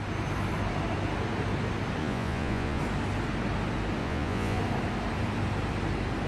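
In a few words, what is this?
station ambience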